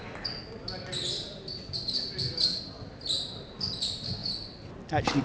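Squash rally on a hardwood court: players' shoes give short, high squeaks on the floor several times a second, with the odd knock of the ball.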